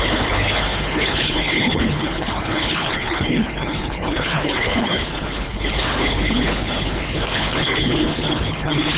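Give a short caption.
LED bulb holder pin assembly machine running: a steady mechanical rattle and hiss.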